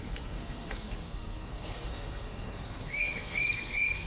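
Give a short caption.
Outdoor woodland ambience: a steady high insect drone.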